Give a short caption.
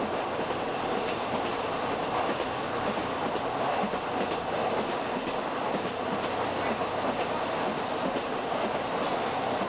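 Metre-gauge diesel railcar of the Chemins de Fer de Provence running along the line, heard from its driver's cab: a steady engine hum under continuous wheel-on-rail rumble and clatter.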